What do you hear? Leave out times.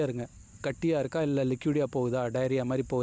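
A voice talking almost without pause, with a steady high-pitched chirring of crickets behind it throughout.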